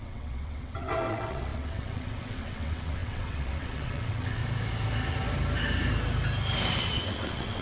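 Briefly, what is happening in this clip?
MBTA commuter rail train with bi-level coaches rumbling past on the track.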